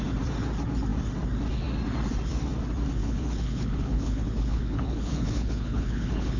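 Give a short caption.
Steady low background rumble, even in level throughout, with a few faint small ticks.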